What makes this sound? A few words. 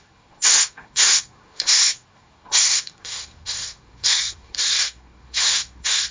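spray can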